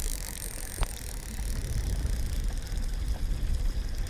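Steady low rumble of wind buffeting the microphone on a moving trolling boat, with one sharp click about a second in.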